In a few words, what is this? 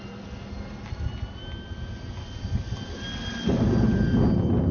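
RC gyrocopter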